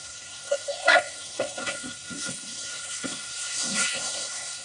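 Irregular knocks and scrapes of a metal utensil against a can and a pan as canned cherry tomatoes and their juice go into the pan, over the steady sizzle of vegetables frying. The loudest knock comes about a second in.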